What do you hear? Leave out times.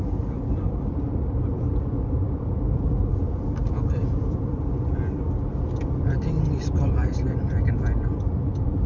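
Road and engine noise inside a moving car's cabin: a steady low rumble from tyres and engine while driving on an expressway.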